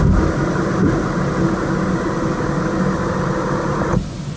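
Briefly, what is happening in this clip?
Power sunroof of a BMW 3 Series opening.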